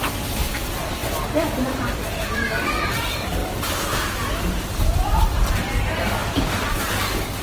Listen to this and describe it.
Soundscapes > Urban
Market Ambience, Chinatown, Bangkok, Thailand (Feb 22, 2019)
Recording from a market in Chinatown, Bangkok, Thailand, on February 22, 2019. Features vendor calls, bargaining voices and the busy energy of the marketplace.
ambience, crowd, Chinatown, busy, urban, vendors, Thailand